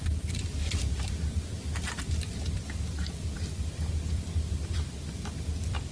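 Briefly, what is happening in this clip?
Red-tailed hawk taking and eating raw meat from feeding forceps.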